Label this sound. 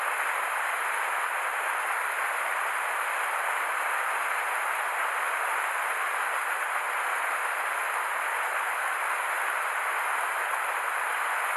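stream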